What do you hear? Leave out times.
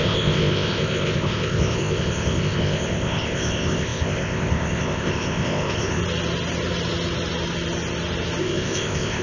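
Bulldozer's diesel engine running at a steady speed, a constant drone with no revving.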